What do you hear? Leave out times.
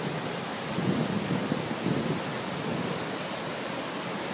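Nuranang waterfall and its rapids making a steady, dense rushing noise of falling and churning water.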